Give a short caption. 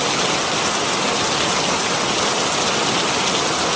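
Steady hiss with a fine, even crackle, like rain falling, holding at one level throughout.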